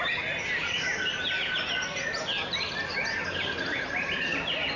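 White-rumped shamas (murai batu) singing from their cages, several birds at once in a dense chorus of rapid, overlapping chirps and whistles.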